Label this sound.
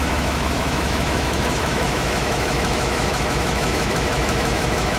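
truck engine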